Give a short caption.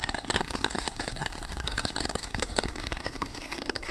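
Ice skates gliding over thin, clear black ice on a frozen river: a steady scraping of the blades, dense with sharp clicks and cracks from the ice.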